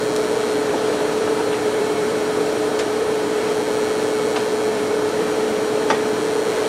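Steady electrical hum from the sound system or recording chain, a constant mid-low tone with a few faint clicks.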